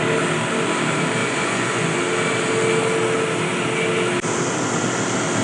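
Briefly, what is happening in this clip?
Small benchtop wood lathe spinning a turned wooden cylinder while hand-held sandpaper rubs against it, with a steady hum from the lathe. Under it runs the rush of dust-collector suction at a hose held beside the work.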